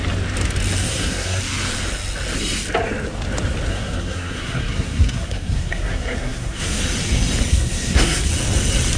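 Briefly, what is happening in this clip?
Trek Remedy 8 mountain bike's tyres rolling fast over a dirt singletrack, with wind rushing over the helmet-mounted action camera and a few sharp knocks as the bike hits bumps.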